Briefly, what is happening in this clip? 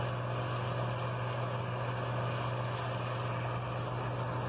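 Minivan driving over a harvested field, heard from inside the van: a steady low engine hum with a constant rumble of tyres and road noise.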